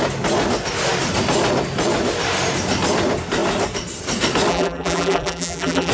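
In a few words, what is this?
train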